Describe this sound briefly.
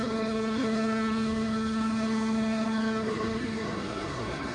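Hydraulic power unit of a scrap metal baler running steadily: a constant machine hum with a strong low tone and a row of higher overtones over a hiss.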